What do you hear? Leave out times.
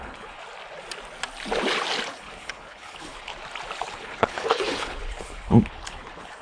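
Water splashing and sloshing as a hooked rainbow trout thrashes at the surface and is scooped into a landing net.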